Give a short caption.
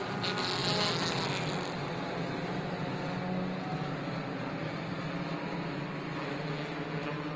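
A pack of four-cylinder stock cars racing together, several engines running hard at once in a steady, overlapping drone.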